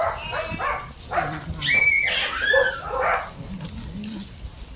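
Several short, high animal cries in a row, whining or mewing, their pitch bending up and down; the loudest comes about two seconds in.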